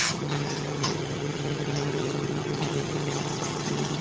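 Gasoline being poured from a gas can into a generator's fuel tank, a quiet steady trickle after a short clatter as the pouring begins.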